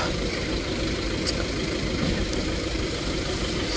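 Steady low rumble of an idling engine.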